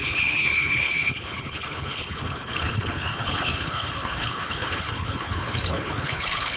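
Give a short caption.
Engine and road noise of a moving bus, heard from inside the bus, with a voice sounding over it.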